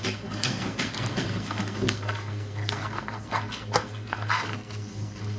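Light, irregular clicks and rustles of a plastic card sleeve and rigid toploader as a trading card is slid into them by hand, over a steady low hum.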